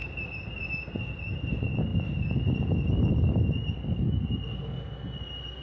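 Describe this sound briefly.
Metra bilevel commuter coaches rolling past on the rails, with a steady high-pitched wheel squeal that creeps slightly upward in pitch.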